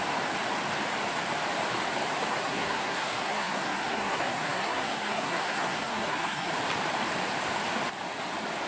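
Steady rush of a rocky mountain stream with white-water rapids, dipping briefly in level near the end.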